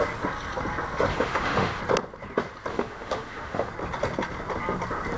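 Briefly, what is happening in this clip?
Old asphalt shingles being torn off a roof: scraping and knocking of a long-handled roofing shovel and loose shingles against the roof deck, with three sharp cracks spread through.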